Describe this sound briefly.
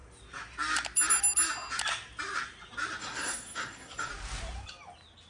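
Domestic chickens clucking.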